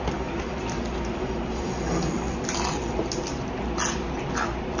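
Close-up chewing and crunching of crispy fried lumpia spring rolls, with several sharp crunches in the second half.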